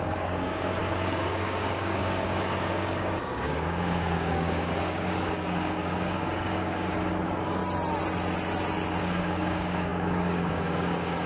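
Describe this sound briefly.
HMT 6522 tractor's diesel engine running hard at high, steady revs under load.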